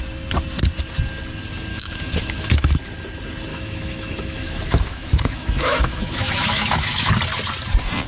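Irregular knocks and thumps as a freshly caught crappie is handled on a boat's carpeted deck, then a couple of seconds of rushing, splashing water from the boat's livewell.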